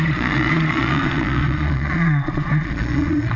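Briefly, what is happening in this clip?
Engine of a tubular-frame off-road buggy running loud and revving up and down repeatedly as it crawls along the trail, heard close up from on board.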